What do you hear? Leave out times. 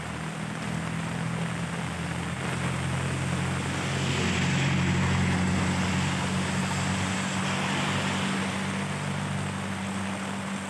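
Steady heavy rain on a street, with a vehicle driving past on the wet road.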